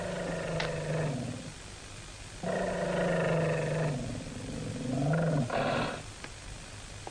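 A small dog growling and grumbling: three long, drawn-out growls, each sinking in pitch at its end, the sound of an angry, sulking dog.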